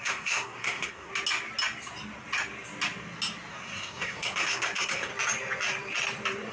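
Sweet-and-sour sauce heating in a frying pan, giving off irregular sharp ticks and pops that come thickest about two thirds of the way through, as the liquid works up towards a boil.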